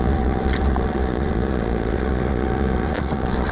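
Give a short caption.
High-pressure drain jetting unit's engine running steadily, turned up to full pressure while the hose jets into a flooded culvert chamber.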